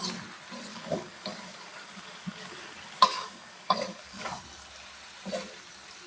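Wooden spatula stirring young jackfruit in a metal wok, with irregular scrapes and knocks against the pan over a faint frying sizzle. The sharpest knock comes about halfway through.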